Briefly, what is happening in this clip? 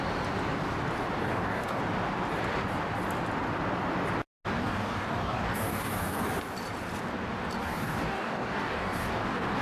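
Steady hum of road traffic with a few short hisses of an aerosol spray-paint can.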